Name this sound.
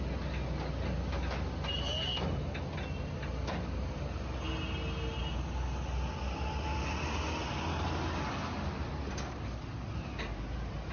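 road traffic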